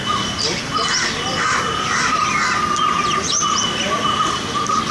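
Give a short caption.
Outdoor ambience full of birdsong: many birds chirping and calling at once, with short whistled phrases, over a steady high tone that runs underneath.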